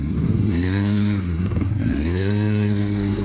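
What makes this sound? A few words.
ATV engine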